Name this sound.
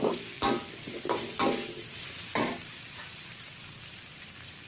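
stir-frying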